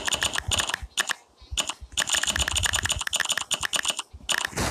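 Rapid key-press clicks from typing on a smartphone's on-screen keyboard, in quick runs with short pauses between words.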